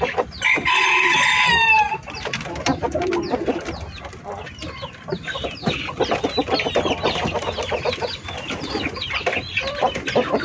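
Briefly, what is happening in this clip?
Kampung chickens clucking continually with many short calls.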